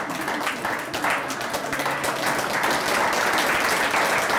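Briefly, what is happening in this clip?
An audience applauding: many people clapping together in a dense, steady applause.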